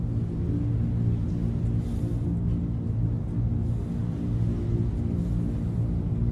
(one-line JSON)
{"title": "staten Island", "date": "2012-01-12 14:47:00", "description": "waves and ships engines, one mic in plastic pipe", "latitude": "40.61", "longitude": "-74.06", "altitude": "3", "timezone": "America/New_York"}